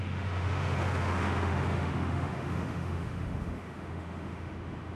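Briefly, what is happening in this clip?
Road traffic passing close by.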